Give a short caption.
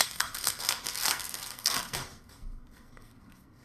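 Upper Deck hockey card pack wrappers crinkling and tearing as packs are ripped open and handled.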